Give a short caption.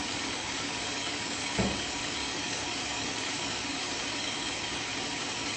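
Homemade band sawmill running steadily without cutting, a constant machine drone with a faint hum.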